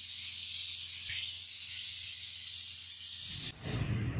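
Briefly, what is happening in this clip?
Sandpaper on a block hissing steadily against a wooden axe handle spinning on a wood lathe, with the lathe motor's low hum beneath.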